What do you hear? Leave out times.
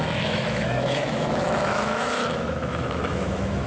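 Muscle car engines running as the cars drive slowly past, with several loud revs that rise in pitch, cut from one car to the next.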